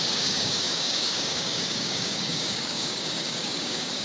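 Strong storm wind blowing, a steady rushing noise ahead of a tornado.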